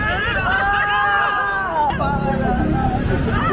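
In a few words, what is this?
scream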